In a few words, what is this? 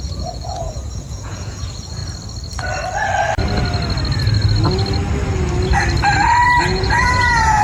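rooster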